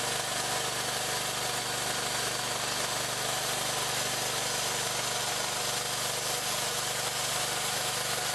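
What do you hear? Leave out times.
The petrol engine of a two-post bandsaw sawmill running steadily at speed while its band blade cuts lengthwise through a log.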